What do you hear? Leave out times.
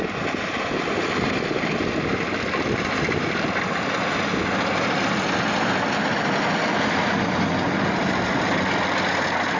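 Kubota DC70 rice combine harvester running as it cuts and threshes rice, making a loud, steady mechanical din with a low engine hum.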